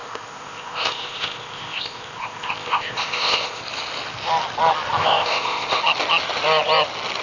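Domestic geese honking, a few scattered calls at first, then runs of short honks in quick succession in the second half.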